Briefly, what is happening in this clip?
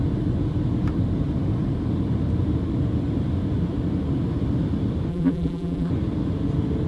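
Steady cabin noise of a Boeing 737-800 in flight, heard from a seat over the wing: the engines and the airflow past the fuselage make an even, low rush.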